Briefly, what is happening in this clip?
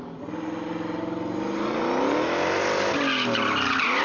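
Drift car engine revving up and down hard while the tyres squeal through slides.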